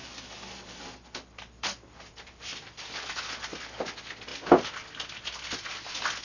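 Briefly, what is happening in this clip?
Hand-work noises while grip tape is applied to a plywood ramp.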